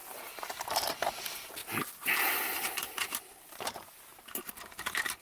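Handling noise of a Molot Vepr-12 12-gauge shotgun's box magazine and shotgun shells: scattered metallic clicks and clinks, with a short rattling rustle about two seconds in.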